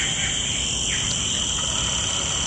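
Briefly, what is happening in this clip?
Steady high-pitched drone of forest insects, several continuous shrill tones layered together.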